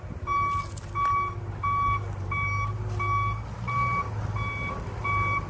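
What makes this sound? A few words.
reversing alarm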